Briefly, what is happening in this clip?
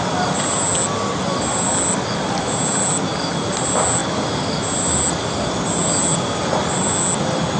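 Insects singing.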